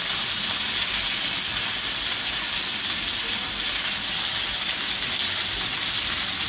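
Lamb chops and lamb shish kebabs sizzling steadily on a hot electric indoor grill plate.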